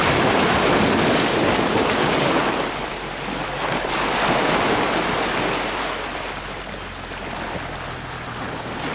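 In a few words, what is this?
ocean waves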